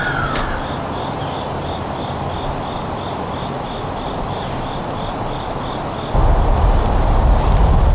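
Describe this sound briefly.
Woodland bird calls.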